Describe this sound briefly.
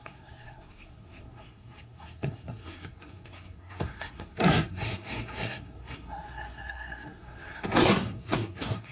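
Roosters crowing several times.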